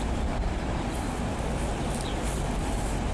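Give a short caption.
Steady rushing noise of the flowing river with wind, and a few faint, short, high bird chirps scattered through.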